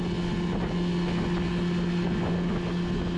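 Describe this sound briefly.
A 50-horsepower outboard motor runs at high speed with a steady drone, pushing the boat across the lake, with wind on the microphone and water rushing past.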